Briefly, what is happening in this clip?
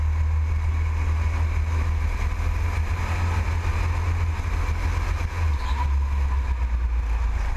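Go-kart running flat out around an indoor track, heard from a camera mounted on the kart: a steady heavy rumble with a whine that rises and falls as the kart speeds up and slows for the corners.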